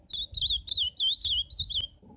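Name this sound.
songbird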